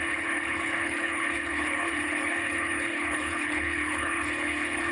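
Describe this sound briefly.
Earthmoving scraper's diesel engine running steadily as the machine travels over dirt, a loud continuous drone.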